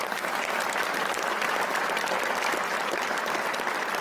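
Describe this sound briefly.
A large seated audience applauding, a dense, steady round of clapping.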